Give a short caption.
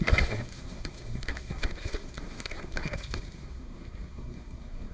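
Mountain bike riding fast down a dirt singletrack: a steady rumble from the tyres and ride, broken by frequent rattles and knocks as the bike and camera mount jolt over bumps.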